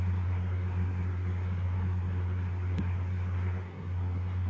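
Oil drilling rig's machinery running with a steady low drone. It dips briefly about four seconds in.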